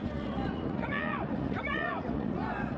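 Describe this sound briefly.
Footballers shouting and calling to each other across the pitch during play, over a steady low rumble.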